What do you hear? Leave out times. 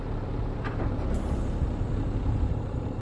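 Renault Premium 420 truck's six-cylinder diesel engine running steadily, driving the hooklift hydraulics as the hook arm swings upright.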